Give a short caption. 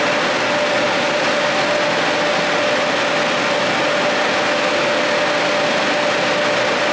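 Funicular drive machinery running steadily: the Brown Boveri (BBC) electric motor and gearbox turning the large haul-rope sheave, a constant mechanical hum with one steady whine over it.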